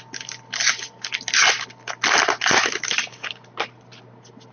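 Foil wrapper of a 2010-11 Panini Pinnacle hockey card pack crinkling and tearing as it is opened by hand: a run of irregular crackly rustles that stops about four seconds in.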